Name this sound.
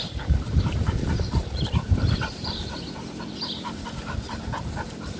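dog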